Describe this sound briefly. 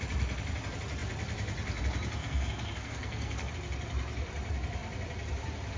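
Steady street traffic noise: a low, fluctuating rumble of vehicles and motorbikes moving slowly past.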